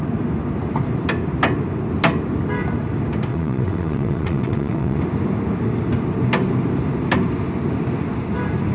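Steady low rush of wind and rain, with irregular sharp ticks of raindrops landing close to the microphone, two of them louder a couple of seconds in.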